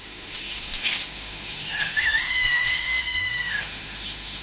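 A rooster crowing once, a long call that starts with a wavering rise and is then held for nearly two seconds. In the first second there are two sharp knocks before it.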